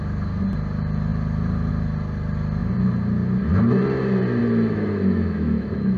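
GM LFX 3.6-litre V6, freshly built and running on a test stand, idles steadily. It is revved sharply about three and a half seconds in and again near the end, its pitch climbing and then falling back each time.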